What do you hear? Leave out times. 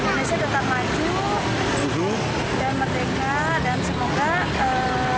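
A person's voice talking over steady road traffic noise.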